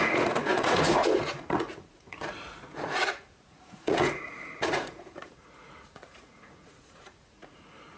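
Handling noise from a Funko Pop box and its plastic packaging as the figure is taken out: rustling, scraping and knocks, loudest in the first two seconds, with short bursts about three and four seconds in, then only faint handling.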